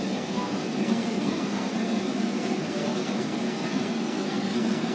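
Steady hum and hiss of a running machine, even and unchanging, with no distinct knocks or clicks.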